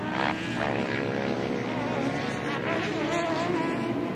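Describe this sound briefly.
Engines of racing UTVs (side-by-sides) revving up and down as they drive the dirt course, several overlapping engine notes rising and falling in pitch.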